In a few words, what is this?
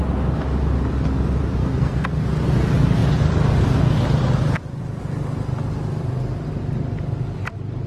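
ambient noise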